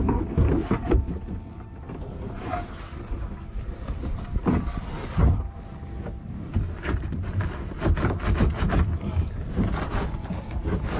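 A kayak being handled and moved at the water's edge: irregular knocks and scraping, with wind buffeting the microphone.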